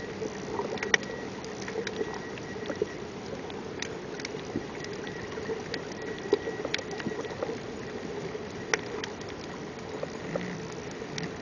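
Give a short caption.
Underwater ambience heard through a camera's waterproof case.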